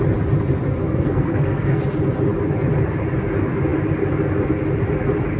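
Steady road and engine noise of a car driving along, heard from inside the cabin.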